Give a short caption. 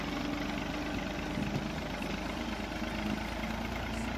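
Massey Ferguson tractor's diesel engine running steadily under load as it tows a heavily loaded trailer, with a constant engine note.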